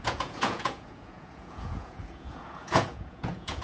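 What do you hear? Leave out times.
Front door of a Canon imageRUNNER Advance 6275 copier being handled and swung open: a few quick plastic clicks and knocks.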